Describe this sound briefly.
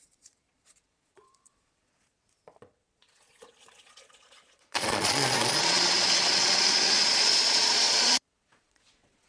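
Scattered light knocks and taps of kitchen handling on a wooden cutting board and countertop.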